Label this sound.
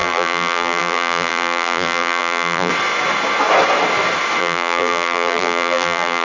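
motor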